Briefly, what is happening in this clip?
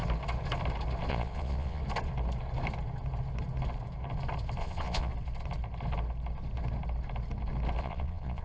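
Ford Fiesta 1.2's engine running hard and its tyres on loose dirt and grass, heard from inside the cabin, with frequent knocks and clatter from the rough surface.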